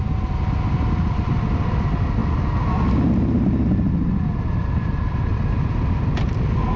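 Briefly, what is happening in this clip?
Harley-Davidson Fat Bob's V-twin engine running through a KessTech ESM3 exhaust while riding, its revs rising and falling through gear changes as the bike slows for a roundabout.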